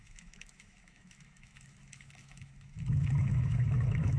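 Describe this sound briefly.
A scuba diver breathing through a regulator underwater.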